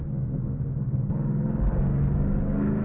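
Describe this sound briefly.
Ford Mustang GT's V8 engine accelerating, heard from inside the cabin: the pitch climbs and drops back at each gear change over several pulls.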